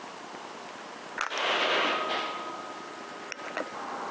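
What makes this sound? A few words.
air rifle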